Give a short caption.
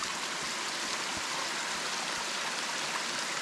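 Shallow mountain creek running over rocks, a steady rush of water.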